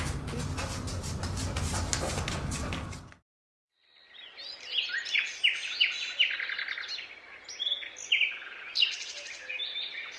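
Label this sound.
bird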